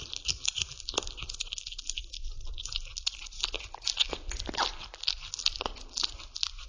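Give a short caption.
Kitten chewing and gnawing on a raw chicken drumstick, picked up close: a continuous stream of small wet, crunchy clicks and bites.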